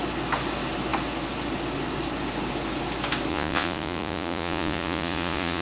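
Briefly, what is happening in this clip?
A fan's steady whirring hum, with a few faint clicks now and then.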